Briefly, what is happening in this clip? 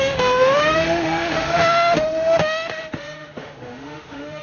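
Drift car engine revving hard, its pitch swinging up and down over and over as the car slides, with tyres squealing.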